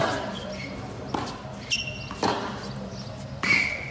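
Tennis balls struck by rackets in a hard-court rally: about five sharp pops, each a second or so apart. Short high shoe squeaks on the court come in between.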